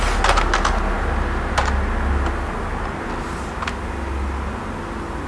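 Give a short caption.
Typing on a computer keyboard: short runs of keystrokes separated by pauses.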